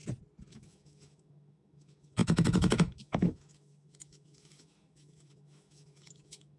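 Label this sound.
gun parts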